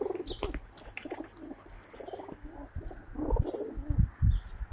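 Domestic pigeons cooing, several birds overlapping, with a few low thumps about four seconds in.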